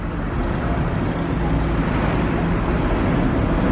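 Steady low engine and road rumble heard from inside the upper deck of a double-decker sightseeing bus as it drives along.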